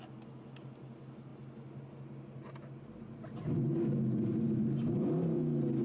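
2006 Dodge Charger SRT8's 6.1-litre Hemi V8 idling, then revved hard a little over halfway through and held at about 3,500 rpm, heard from inside the cabin.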